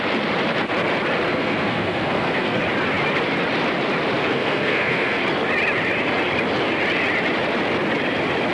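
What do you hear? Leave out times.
Ocean surf breaking against a rocky sea-cliff coastline: a steady, dense rushing noise.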